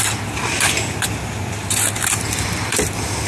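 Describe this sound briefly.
Steel mason's trowel clinking and scraping against concrete blocks and mortar as blocks are laid: a string of sharp taps and scrapes at irregular intervals.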